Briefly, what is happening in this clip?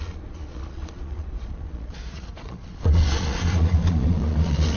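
Bedding and a camp mattress being handled in a small car: rustling and shifting over a low rumble.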